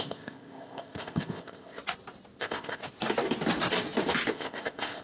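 Clicks and knocks of a circular saw being handled and lifted off a wooden workbench, a few light taps near the start and a rapid clatter in the second half.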